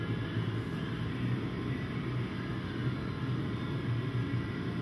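Steady mechanical drone with a low hum, unchanging throughout and with no distinct knocks or clicks.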